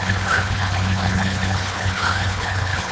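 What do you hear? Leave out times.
Water trickling steadily over an infinity pool's overflow edge, over a steady low hum.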